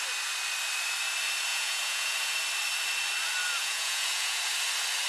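Corded electric heat gun running steadily, its fan blowing hot air onto the face of an ice block: a loud even rush of air with a high whine over it. Ice carvers use it to melt the carved surface smooth and clear.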